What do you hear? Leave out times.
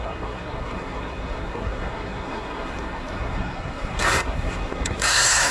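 Steady rush of river water with wind on the microphone.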